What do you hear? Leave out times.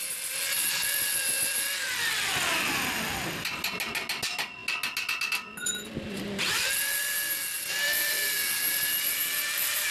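Handheld angle grinder with a flap disc grinding stainless steel tube joints, its motor whining steadily; the pitch dips and climbs back a few times.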